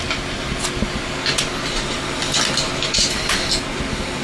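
Scattered light plastic clicks and taps as the opened Toshiba Satellite laptop's chassis and screen are handled, over a faint steady hum.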